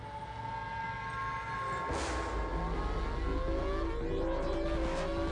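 Formula One car engine sound: a steady hum, a loud whoosh about two seconds in, then the engine accelerating, its pitch climbing and dropping back several times as it shifts up through the gears.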